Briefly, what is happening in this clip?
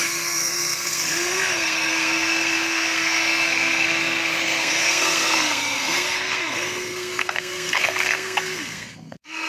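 Remote-control toy excavator's electric motors whining steadily as the arm and bucket work, the pitch dipping briefly each time a motor starts or takes load.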